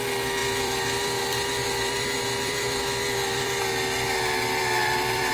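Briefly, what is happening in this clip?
Electric motor of an ice cream noodle extruder running with a whine that sinks slowly in pitch as it presses out the noodles.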